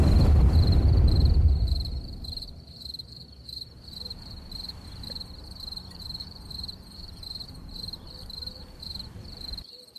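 A deep, loud whoosh swells and fades away over the first two seconds, then crickets chirp steadily at about three chirps a second over a faint night hiss.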